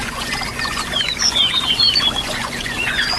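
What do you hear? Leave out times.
A dense chorus of songbirds, many overlapping quick chirps, whistles and trills, over a steady rush of water.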